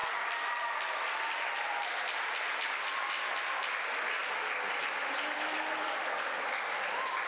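Audience applauding steadily, with a few voices heard among the clapping.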